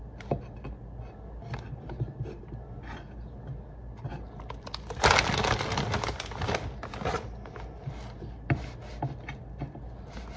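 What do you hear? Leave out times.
A plastic bag of chicken bites crinkling in three long bursts as a hand reaches into it, with light clicks and knocks of the breaded chicken pieces being set down into a metal baking pan.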